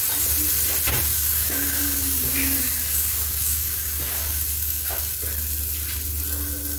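Pancake batter frying in butter in a frying pan, a steady sizzle, with two small clicks, one about a second in and one near the end.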